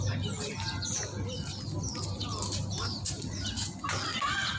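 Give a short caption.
Many birds chirping and calling at once, a dense chorus of short, high, overlapping chirps.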